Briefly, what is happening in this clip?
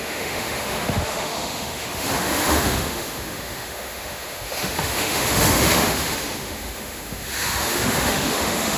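Ocean surf breaking and washing up a sandy beach, the noise swelling and fading in several surges, with wind buffeting the microphone.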